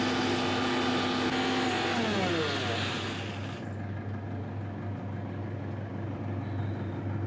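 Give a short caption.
Bajaj Rex 500 mixer grinder motor running steadily at high speed.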